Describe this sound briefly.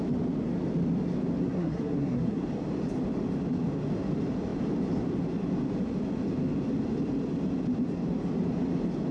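Moscow metro 'Oka' train running, heard from inside the carriage: a steady rumble with a constant low hum.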